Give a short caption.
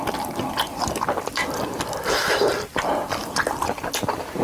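Close-miked eating sounds: Chapagetti black-bean noodles slurped in several loud rushes, between which come continuous wet chewing and crunching of kimchi.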